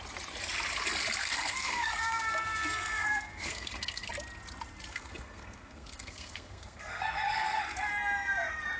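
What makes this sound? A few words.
rooster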